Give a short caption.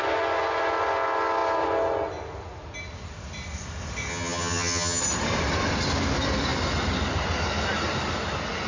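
Amtrak passenger train's locomotive horn sounding two long blasts as it approaches.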